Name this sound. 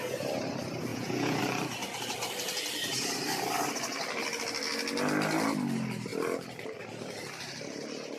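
motorcycle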